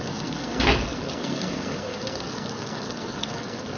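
Potato and mince curry simmering in an aluminium pot, a steady low hiss, with one short thump about a second in.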